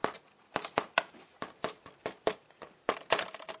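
Dried, salt-crusted vegetable bouillon paste on parchment paper crackling and crunching under pressing fingers, in irregular crisp clicks with a denser bunch near the end. The crisp break is the sign that the layer has dried out.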